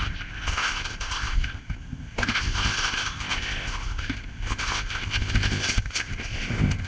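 Wind rushing over a helmet-mounted camera's microphone and skis scraping across snow on a fast downhill ski run, growing louder about two seconds in.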